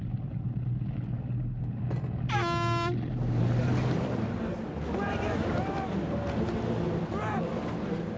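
A single short, steady-pitched air-horn blast sounds about two and a half seconds in, the start signal of a rowing race just after the starter's call. Shouting voices follow over a steady low hum.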